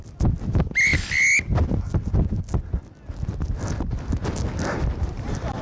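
A referee's pea whistle blown twice in short, shrill blasts about half a second in, over a run of quick low thumps. A steadier rumbling noise follows.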